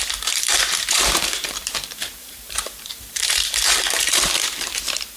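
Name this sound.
card pack wrapper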